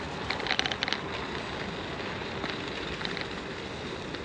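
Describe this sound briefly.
Rain falling: a steady hiss with scattered sharp ticks of drops, some coming in quick clusters.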